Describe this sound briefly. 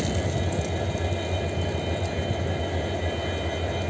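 Freight train of open-top wagons rolling past close by: a steady rumble and rattle of wheels on rail.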